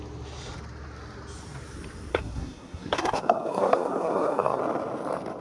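Skateboard wheels rolling over rough concrete, starting about two and a half seconds in with a few sharp clacks as the board is stepped on and ridden; before that, a low rumble of traffic.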